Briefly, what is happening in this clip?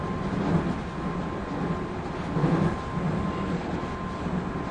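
Running noise inside the motor car KuMoHa 213-3 of a JR 213 series electric train under way: a steady rumble of wheels on rail with a faint steady whine.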